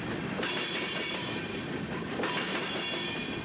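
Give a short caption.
Freight train of covered hopper cars rolling past close by: steady rumble of steel wheels on rail.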